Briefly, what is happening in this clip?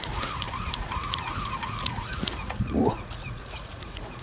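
Spinning reel being cranked to wind in a hooked fish.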